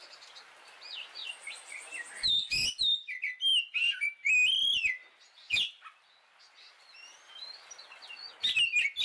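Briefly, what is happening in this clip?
Oriental magpie-robin of the all-black Kalimantan form (kacer wulung) singing.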